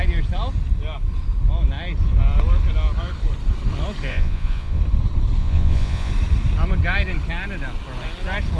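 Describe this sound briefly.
Wind buffeting the microphone in a heavy, uneven rumble, over small waves washing onto the shore.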